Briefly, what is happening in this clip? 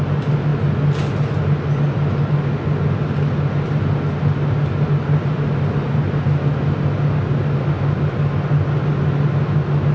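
Biosafety cabinet's blower fan running with a steady low hum and an even rush of airflow, with a few faint clicks.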